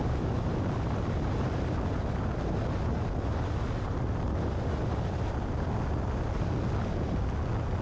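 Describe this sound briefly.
Steady wind noise buffeting a car-mounted camera's microphone at highway speed, about 115 km/h, deep and rumbling, with the car's road noise beneath it.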